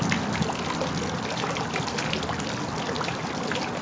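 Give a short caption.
Garden fountain splashing steadily: water spills from the Bird Girl statue's two bowls and spouts from two fish-shaped spitters into a shallow stone pool, with a constant patter of falling drops.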